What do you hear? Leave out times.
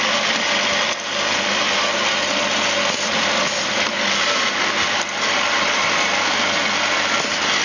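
Automatic bottle-capping machine and its slatted conveyor running: a steady, dense mechanical clatter, with short high hisses now and then.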